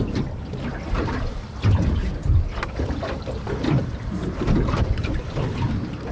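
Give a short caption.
Wind buffeting the microphone over water slapping against the hull of a small boat. It comes in uneven gusts.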